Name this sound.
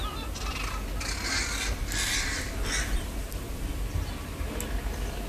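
gull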